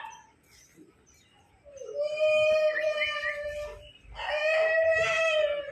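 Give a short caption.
Husky howling: a couple of short cries.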